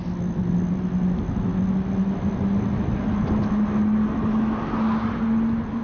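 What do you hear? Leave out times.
Road traffic heard from a moving bicycle: several cars pass one after another.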